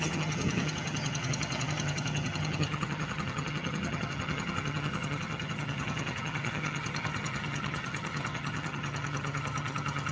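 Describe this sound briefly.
Kubota RD85 single-cylinder diesel engine of a Quick G1000 two-wheel hand tractor running steadily under load while harrowing a flooded rice paddy, a rapid even chugging.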